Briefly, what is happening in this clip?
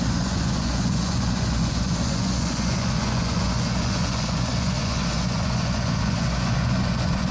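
Medical helicopter running at takeoff power: a steady rotor beat with a constant high turbine whine.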